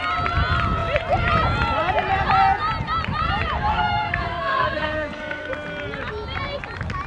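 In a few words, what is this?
shouting voices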